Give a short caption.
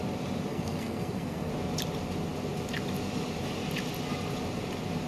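A person chewing sweet corn kernels, with a scattering of short sharp mouth clicks, over a steady background hum.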